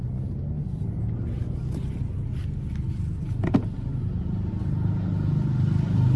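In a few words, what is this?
engine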